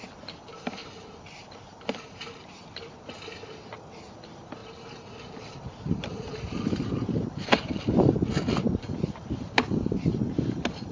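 Sewer inspection camera and its push cable being pulled back out of a drain line, with scattered clicks. About five and a half seconds in, a louder stretch of rumbling and scraping with a few sharp knocks begins and lasts about six seconds.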